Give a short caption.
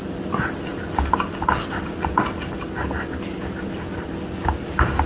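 Cutlery cutting a piece off a burrito on a plate.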